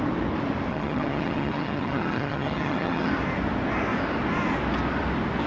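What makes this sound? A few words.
traffic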